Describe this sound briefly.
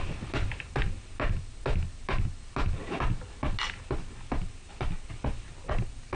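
Drumsticks beating a steady rhythm on a bed and pillows used in place of a drum kit.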